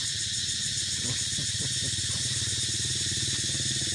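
A steady low mechanical drone, like an idling motor, under a constant high hiss, with a few faint short chirps.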